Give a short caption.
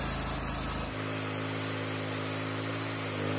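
Mister Sawmill Model 26 portable bandsaw mill, its gasoline engine running at a steady speed as the band blade saws through a hard, seasoned red oak log.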